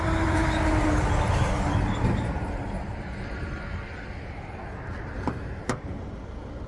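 A vehicle passing on the highway: road noise swells over the first two seconds and fades away. Two sharp clicks come about five and a half and six seconds in.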